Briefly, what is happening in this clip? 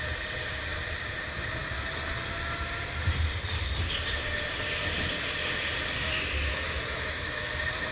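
Electric go-kart motor whining, the pitch rising and falling as the kart speeds up and slows through the corners, over a steady rush of tyre and air noise heard from on board.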